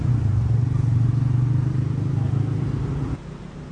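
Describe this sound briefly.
Road traffic.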